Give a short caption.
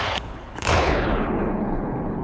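A run of loud thuds and slams from a basketball being dunked through a rim and bouncing on a hardwood gym floor, each with a long echo in the large gym.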